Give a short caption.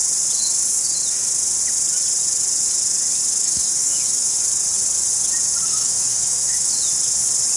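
Steady high-pitched chorus of insects, with small short chirps scattered through it and a couple of brief quick trills.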